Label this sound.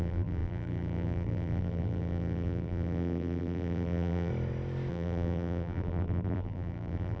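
motorcycle engine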